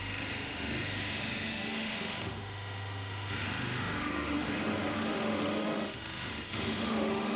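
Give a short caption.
Bench belt-and-disc sander running with a wooden board pressed flat against the belt on its platen, sanding the board's edge down to a pencil line.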